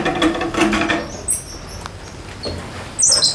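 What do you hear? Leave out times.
Squirrel monkeys giving short, very high-pitched chirps and peeps.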